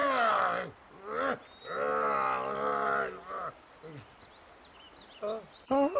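Two loud, drawn-out cries: a falling one at the start and a long, steady one about two seconds in. Faint short high chirps follow near the end.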